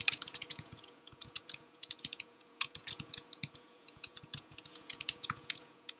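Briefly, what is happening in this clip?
Typing on a computer keyboard.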